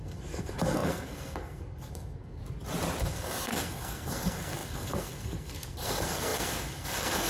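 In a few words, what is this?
plastic packaging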